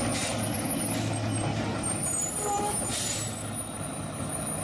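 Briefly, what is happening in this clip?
Rear-loader garbage truck's diesel engine running steadily.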